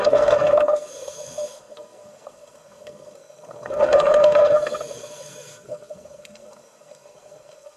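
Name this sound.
scuba regulator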